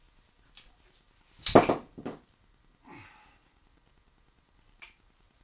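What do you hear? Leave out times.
Loose metal ATV drive-train parts being handled and set down: scattered clicks and knocks.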